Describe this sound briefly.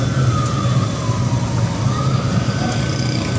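A siren wailing slowly.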